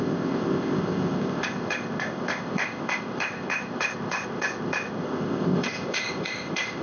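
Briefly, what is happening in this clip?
Hand hammer forging a red-hot 1095 carbon steel knife blank on an anvil.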